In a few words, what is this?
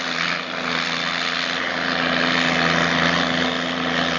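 tractor engine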